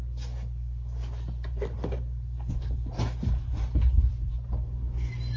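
Scattered soft knocks and rustling as the phone is handled and moved, over a steady low hum. A short high cry starts near the end.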